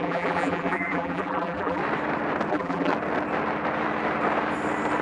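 Motorcycle engine running steadily at cruising speed, with wind rushing over the camera's microphone. Two short sharp clicks sound near the middle, the second the loudest.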